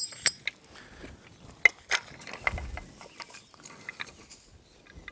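Handmade wooden double pulley blocks being picked up and handled: scattered wooden knocks and clicks, with a brief clink near the start and a short run of small quick clicks near the end.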